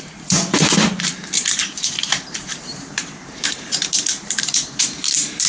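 Hand cutters snapping and crunching through an inverter microwave's circuit board to free the extruded aluminium, heard as a string of irregular sharp cracks and clicks. They are loudest about half a second in and again near the end.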